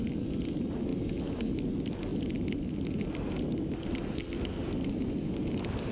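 Heavy wind buffeting on an onboard microphone of a 70cc racing scooter at speed, with the small engine's steady drone faint underneath. Many small crackles of water spray and raindrops from the wet track run through it.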